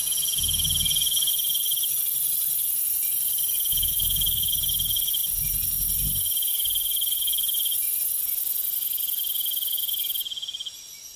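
Chorus of insects: a steady high buzz with a shriller trill that repeats in runs of about a second and a half, fading about ten and a half seconds in. Two spells of low rumble come under it, one near the start and a longer one from about four to six seconds.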